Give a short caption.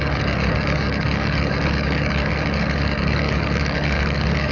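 Motorbike engine running steadily while riding, under a steady rush of wind and road noise.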